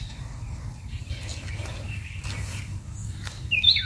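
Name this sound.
songbird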